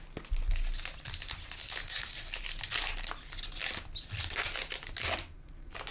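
Foil wrapper of an SP Authentic hockey card pack crinkling as it is torn open and handled. It starts about half a second in, with sharper, louder crackles through the middle.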